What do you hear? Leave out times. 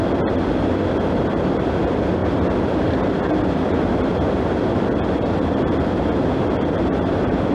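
Steady rushing outdoor background noise, even throughout, with no distinct events.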